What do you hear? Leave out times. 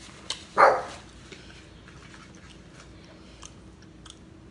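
Chewing and small clicks of boiled peanuts being shelled by hand and eaten.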